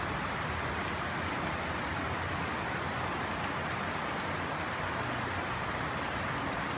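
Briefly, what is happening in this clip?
Steady rain falling, an even hiss that holds constant throughout.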